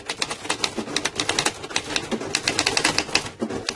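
A typewriter being typed on: a quick, uneven run of key strikes.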